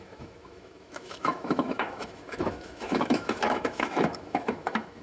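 Quick run of small clicks, knocks and rattles of a clutch master cylinder, its plastic fluid reservoir and pushrod being handled and worked free of the firewall by hand, starting about half a second in.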